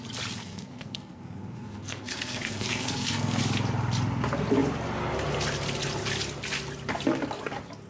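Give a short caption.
Water scooped from a plastic bucket and poured over a dog's coat, trickling and splashing onto the wet ground as the shampoo is rinsed off.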